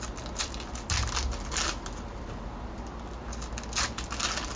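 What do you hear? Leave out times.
Foil trading-card pack wrappers being torn open and crinkled, with cards handled between. The crinkles are faint and come in short bursts scattered through.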